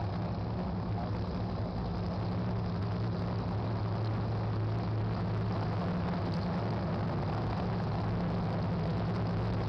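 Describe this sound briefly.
Supercharged nitromethane Funny Car V8 idling: a very loud, steady, even drone with no revving.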